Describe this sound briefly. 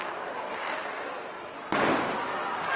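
Aerial firework shells bursting.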